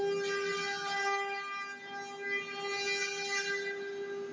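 CNC router spindle running with a steady high-pitched whine made of one tone and its overtones, over a rough hiss that swells and fades a couple of times.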